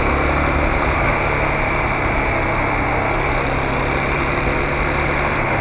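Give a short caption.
Yamaha Fazer 250's single-cylinder engine running steadily as the motorcycle rides along at city speed, with a rush of wind over the rider's microphone.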